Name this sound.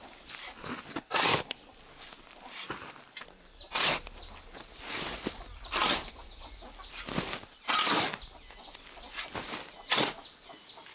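shovel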